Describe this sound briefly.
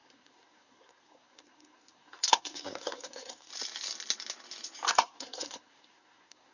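Plastic syringes, a medicine cup and nebulizer ampoules being handled on a table: scattered small clicks and taps.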